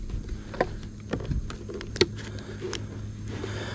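A few light clicks and taps as a trail camera's solar panel mount is adjusted and tightened by hand, the sharpest click a little past two seconds in.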